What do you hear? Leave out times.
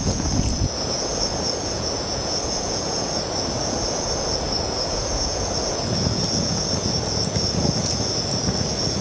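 Crickets chirping in a steady, fast high trill, over a wood campfire burning with a low rustle and an occasional faint crackle.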